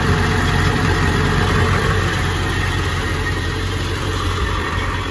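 Ford F-550's 7.3L Powerstroke turbo-diesel V8 idling steadily, heard close to its exhaust outlet.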